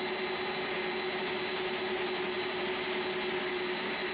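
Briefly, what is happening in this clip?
Boeing 747-400F freighter's four jet engines running steadily: a loud, even roar with a high whine and a lower hum held at constant pitch.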